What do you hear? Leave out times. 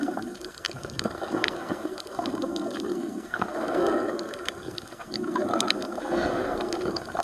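Underwater sound of water moving around a submerged waterproof compact camera: a muffled, gurgling wash that swells and fades in slow surges, with frequent small clicks and knocks.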